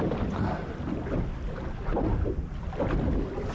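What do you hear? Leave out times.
Wind buffeting the microphone over the sound of sea water sloshing and slapping against a small boat's hull in a heavy swell, with a few irregular louder surges.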